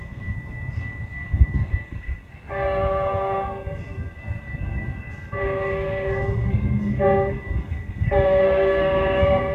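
An approaching Metrolink commuter train's locomotive horn sounding four blasts, long, long, short, long, the standard warning for a grade crossing, over the low rumble of the train.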